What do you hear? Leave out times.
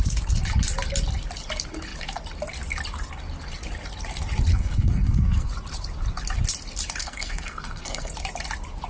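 Small submersible fountain pump jetting water up in a shallow tray, the jet splashing and dripping back onto the water surface in a steady patter of droplets.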